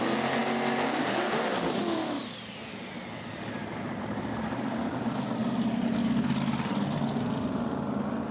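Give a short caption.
Drag race car engines at wide-open throttle on qualifying passes, loud, with a rising whine as the cars accelerate. The sound cuts abruptly several times between passes, and in the last part gives way to a steadier, lower engine sound.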